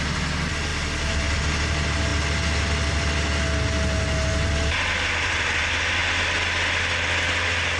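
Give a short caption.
Forestry forwarder carrying a mobile baling press, its diesel engine running steadily.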